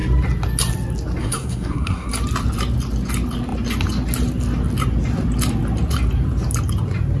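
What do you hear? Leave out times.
Close-up eating sounds: bare fingers pressing and gathering steamed rice on a plate.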